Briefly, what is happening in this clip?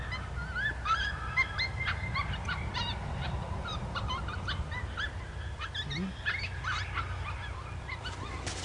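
Many birds chirping and calling over one another in short rising and falling notes.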